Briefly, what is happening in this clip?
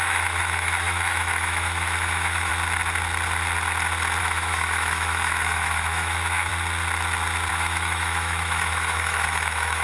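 Desert Aircraft DA-150 twin-cylinder two-stroke petrol engine of a large-scale model aerobatic plane running in flight, heard close up from an onboard camera beside the cowl, with the propeller and airflow rushing over the microphone.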